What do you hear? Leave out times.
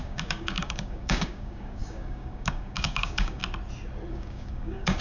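Typing on a computer keyboard in bursts of rapid key clicks, with a few louder single clicks among them.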